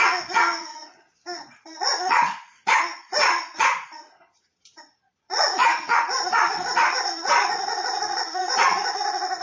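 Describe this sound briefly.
Rubber screaming-chicken squeeze toy squawking again and again as it is squeezed.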